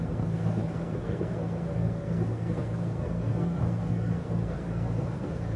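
Water taxi's engine running steadily under way, a constant low drone, with the rush of water along the hull and wind over the open deck.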